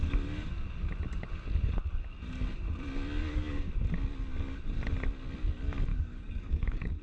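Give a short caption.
Dirt bike engine revving up and down over and over as the rider works the throttle through the trail, close to a handlebar-mounted microphone with heavy rumble. Frequent short knocks and rattles from the bike bouncing over bumps.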